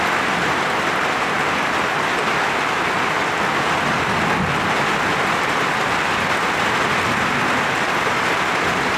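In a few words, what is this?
thunderstorm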